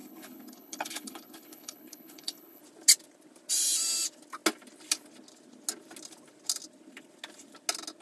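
Scattered small clicks and taps of plastic and screw hardware being handled, with a cordless drill-driver spinning briefly for about half a second around three and a half seconds in.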